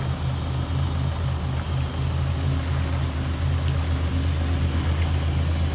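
Mini jet boat's engine running at low speed as the boat manoeuvres on the water: a steady low drone with a fast pulsing beat, a little louder near the end.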